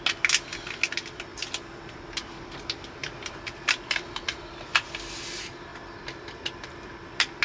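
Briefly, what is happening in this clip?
Chopsticks clicking and scraping against a metal camp plate, with light handling clinks of tableware, in short scattered runs of sharp clicks over a steady faint hum.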